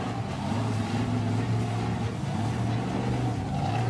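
Monster truck engine running loud and fairly steady as the truck drives, its pitch wavering a little with the throttle.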